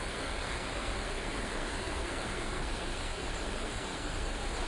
大佳里, Taipei city - Aircraft flying through
Traffic Sound, Aircraft flying through, Binaural recordings, ( Keep the volume slightly larger opening )Zoom H4n+ Soundman OKM II